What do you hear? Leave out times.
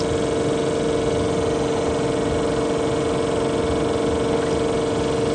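1977 GMC truck's engine idling steadily on gasoline poured from a bottle straight into the carburetor, because the truck's fuel system is not feeding it.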